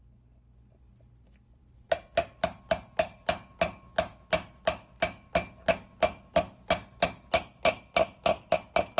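A hammer tapping a 35 mm socket to drive the outer wheel bearing into a Geo Metro rear brake drum hub. About one and a half seconds in, a rapid, even run of about thirty sharp metallic strikes begins, roughly four a second, each with a brief ring, lasting about seven seconds, followed by a few lighter clinks.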